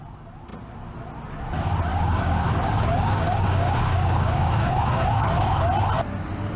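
A siren sounding in quick rising sweeps, about two a second, over a low hum. It grows louder about one and a half seconds in and cuts off suddenly near the end.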